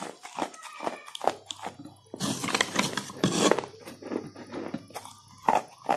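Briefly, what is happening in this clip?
Slate pencil being bitten and chewed: sharp, crackly crunches that come in dense clusters with short pauses between them.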